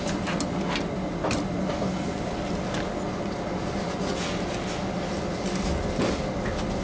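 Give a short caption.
A steady electrical hum with a few sharp clicks and knocks as test leads and clips are handled and reconnected at a bench multimeter.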